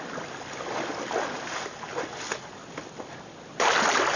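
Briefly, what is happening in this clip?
Feet wading and splashing through a river running about four feet above normal.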